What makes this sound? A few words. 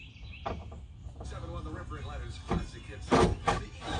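bird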